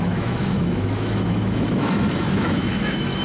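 Alstom X'trapolis 100 electric train moving slowly along a station platform: a steady low hum from the train with a thin high-pitched whine running over it.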